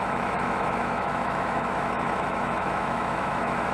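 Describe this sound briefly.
Duromax MX4500 generator's single-cylinder engine running on propane under load from a pancake air compressor, with a low, fast chugging from the compressor pump.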